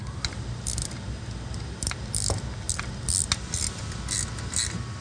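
Metal parts clicking and scraping in short, irregular bursts, about a dozen, as a steel shift spacer is fitted to a manual transmission from underneath.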